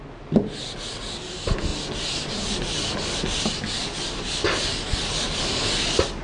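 A whiteboard being wiped clean by hand: a scrubbing rub in quick back-and-forth strokes, about three a second, after a knock against the board about half a second in.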